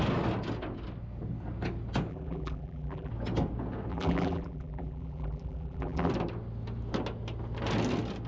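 Steel tow chain and grab hooks rattling, scraping and clanking against a diamond-plate steel rollback bed as they are hooked to the truck, in a series of irregular bursts. A steady low hum runs underneath.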